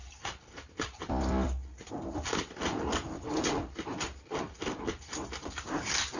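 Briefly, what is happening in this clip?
Close-miked crunching and chewing of soft, fluffy freezer frost: a quick run of sharp crunches, with stretches of denser, continuous chewing.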